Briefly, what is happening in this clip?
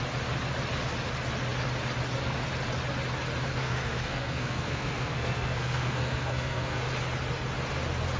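Flash-flood water rushing over desert sand: a steady, even rushing noise with a constant low hum beneath it.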